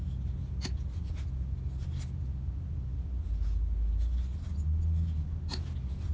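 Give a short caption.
Hand-held pipe cutter being turned around a thin-walled metal chime tube, scoring it: a dry scraping rub with scattered sharp clicks as cutter and tube knock together. The cutter is rusty, with rollers still frozen, so it slides on the tube rather than rolling.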